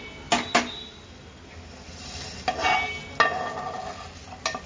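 Split mung dal being dry-roasted in a nonstick frying pan, the grains rattling as a spoon stirs and scrapes them, with sharp clicks of the spoon against the pan. About three seconds in, ringing metal clinks sound as the roasted dal is scraped out of the pan into a steel bowl.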